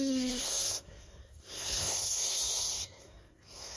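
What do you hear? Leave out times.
Breathy, hissing whooshes made with the mouth, imitating a jet airliner's engines.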